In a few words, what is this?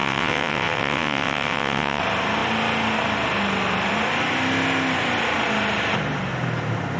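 tractor engine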